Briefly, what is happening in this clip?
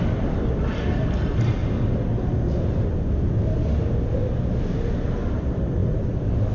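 Ice rink ambience during a youth ice hockey game.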